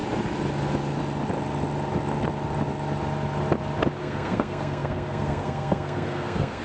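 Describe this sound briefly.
Tuk tuk's small engine running under way, heard from the open passenger seat, its note stepping up and down several times as it changes speed, with wind and road noise over it.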